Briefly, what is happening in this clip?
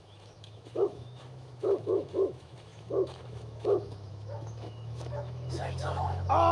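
A low, steady drone under a string of short, sharp, distant barks that come at uneven intervals.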